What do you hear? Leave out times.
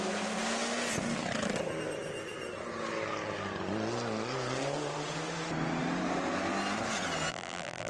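Race car engines revving hard on a hill climb. The engine note rises and falls several times through gear changes.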